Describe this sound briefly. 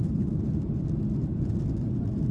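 Jet engines of a Ryanair Boeing 737 heard from inside the cabin as the airliner rolls on the ground.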